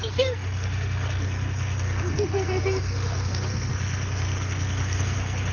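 Steady low drone of the engine pulling the hayride wagon, with faint voices now and then.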